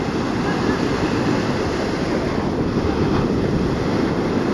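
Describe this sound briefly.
Ocean surf breaking and washing in over the sand, a steady rushing wash, with wind rumbling on the microphone.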